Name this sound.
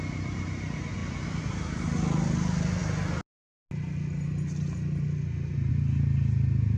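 motor vehicle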